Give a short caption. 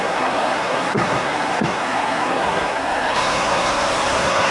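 Steady rush of a river running over a shallow riffle, with a few short, sharp knocks heard now and then.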